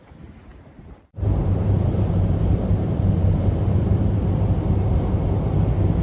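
Petrol car cruising on an expressway, heard from inside the car: a loud, steady drone of engine and tyre noise with a low hum. It cuts in suddenly about a second in, after light wind noise on the microphone.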